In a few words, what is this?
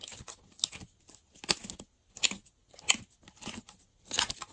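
slime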